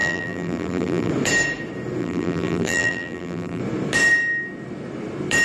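Sledgehammer blows on red-hot steel lying on an anvil, hand-forging a cleaver blade: five heavy strikes about a second and a half apart, each with a short metallic ring from the anvil. A steady low rumble runs underneath.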